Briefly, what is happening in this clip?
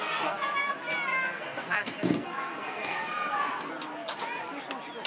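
Spectators shouting and cheering the runners on as an 800 m race gets under way, many voices overlapping.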